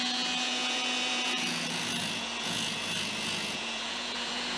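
Inexpensive electric chainsaw sharpener running with a steady motor hum. About one and a half seconds in, its grinding wheel is pressed onto a chain tooth for roughly two seconds: the motor sags slightly under the load and a grinding hiss is heard. It then returns to free running.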